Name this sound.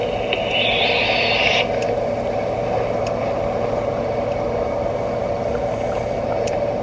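background hum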